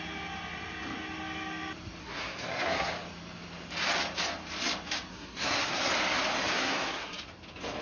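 Flatbed tow truck at work: a steady pitched hum for about two seconds, then loud rushing, hissing noise that comes and goes in uneven bursts.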